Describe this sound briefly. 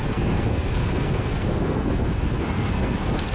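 Steady wind buffeting on the microphone of a moving Emove Cruiser electric scooter.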